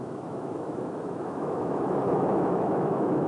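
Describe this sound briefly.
Minuteman ICBM's solid-fuel rocket motor at launch.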